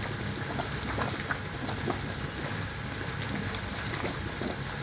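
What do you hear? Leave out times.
Near-boiling water from an overheated barn hot water heater, above 90 °C, sputtering and bubbling with steam into a plastic tub. It makes a steady hiss full of crackles.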